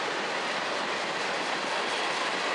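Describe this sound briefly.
Freight cars of a long Florida East Coast Railway train, mostly tank cars, rolling past at steady speed: a continuous clatter and rumble of steel wheels over the rail joints, with a faint, steady high wheel squeal.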